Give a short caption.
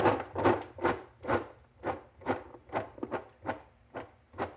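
Walnut halves shaken out of a clear plastic package onto a salad plate.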